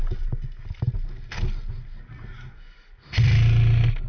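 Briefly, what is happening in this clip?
Handling noise on a body-worn camera as the player shifts behind cover: scattered clicks and knocks.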